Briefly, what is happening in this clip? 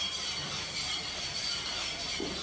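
Ceramic bowls being washed by hand in plastic basins of water, with a few short splashes and clinks of the bowls, over a steady mechanical whir.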